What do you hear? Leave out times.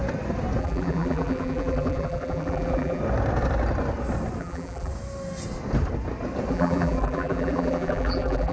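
CAT 953K track loader working under load: its diesel engine runs steadily alongside a whine that wavers up and down in pitch.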